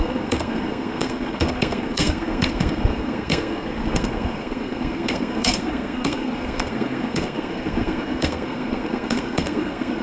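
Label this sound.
keyboard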